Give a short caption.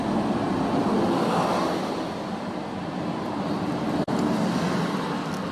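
TransPennine Express Class 185 diesel multiple unit passing close by, its underfloor diesel engines running.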